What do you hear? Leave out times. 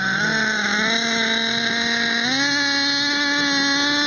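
Small nitro RC buggy engine running and revving up and down under throttle.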